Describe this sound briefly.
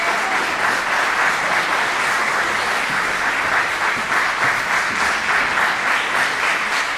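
Audience applauding steadily, a dense, continuous clapping that holds its level throughout.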